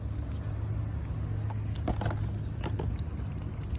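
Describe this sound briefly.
A cat eating from a plate of wet food and milk: soft, irregular clicks of lapping and chewing.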